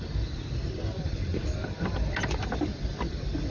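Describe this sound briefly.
Steady low outdoor rumble.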